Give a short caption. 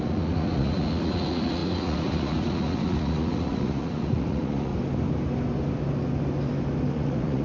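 Intercity bus engine running steadily at road speed, heard from inside the driver's cabin as a low steady hum with road noise.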